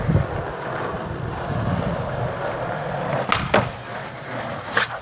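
Skateboard wheels rolling over pavement. About three and a half seconds in come two sharp clacks as the board hits the edge of a wooden ledge, and near the end a loud slap as it comes down again.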